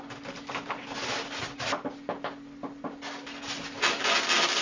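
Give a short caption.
Polystyrene foam boards rubbing and squeaking against each other as they are handled and fitted.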